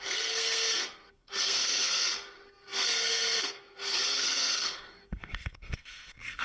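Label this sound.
sail winch servo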